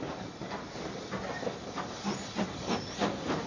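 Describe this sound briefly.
Steam locomotive heard from its footplate while working a train: a rapid run of exhaust beats over hissing steam, the beats coming faster as it gathers speed, with wheels clicking over the rail joints.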